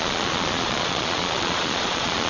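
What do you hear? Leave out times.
Steady, loud rush of airflow over a wing-mounted camera's microphone in flight: an even hiss with no engine tone standing out.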